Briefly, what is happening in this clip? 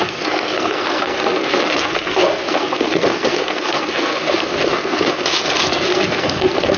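Gravel bike tyres rolling over a stony dirt track: a steady crunching crackle dotted with many small knocks and rattles from the bike. The tyres are pumped hard to two bar, so the bumps come through with almost no cushioning.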